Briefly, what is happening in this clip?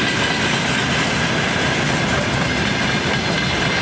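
Wagons of a long broad-gauge freight train rolling past, a steady loud rumble with the wheels clattering over the rails.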